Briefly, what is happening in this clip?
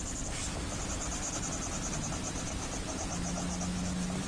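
Pencil scratching on paper in many quick short strokes, shading fur on a sketch. A faint low hum starts and stops in the background.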